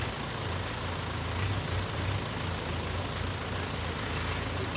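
A heavy vehicle's engine idling steadily.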